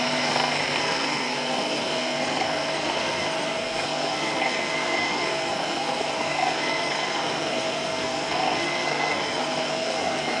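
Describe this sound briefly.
Small electric motor and worm-gear reducer driving a converted hand-cranked screw oil press, running at a steady pitch while it cold-presses walnut kernels.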